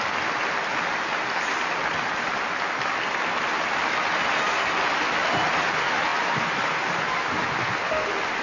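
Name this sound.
audience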